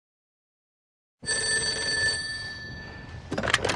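A telephone bell rings once, starting suddenly about one and a half seconds in, with a bright metallic ring that fades away. Near the end come a few sharp clicks as the handset is lifted from its cradle.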